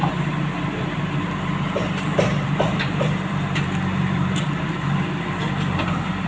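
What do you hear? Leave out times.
JCB backhoe loader's diesel engine running steadily under load while its backhoe bucket digs soil, with scattered knocks and clanks from the working bucket.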